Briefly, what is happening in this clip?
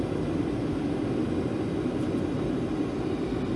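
Steady cabin noise of a Boeing 737-800 on descent, heard from inside the cabin. Its CFM56-7B turbofans and the rushing air make an even, deep hiss.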